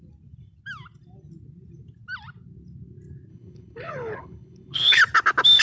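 Grey francolin (teetar) calling. A few faint short notes come first, then about five seconds in a loud, harsh run of rapid repeated notes with a high whistled tone, lasting about two and a half seconds.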